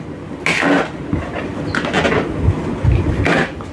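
Teeth and lips rubbing on a taut inflated latex balloon in a failed attempt to bite it open: a few short scraping noises and a dull bump near the end, with no burst.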